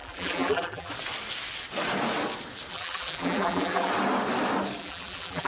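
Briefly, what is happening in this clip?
Fire hose water stream spraying onto burning shed debris: a steady rushing hiss, with several louder surges as the jet plays over the fire.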